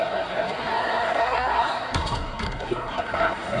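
Arena crowd noise with a sustained pitched tone for about two seconds. A basketball then bounces a few times on a hardwood court.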